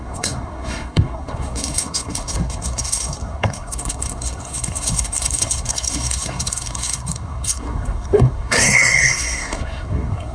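Two kittens scrabbling and rustling in a crocheted yarn basket as they play with a feather wand toy: many small scratches and rustles, with a brief louder sound about eight seconds in.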